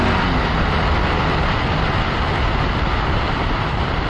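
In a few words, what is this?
motorcycle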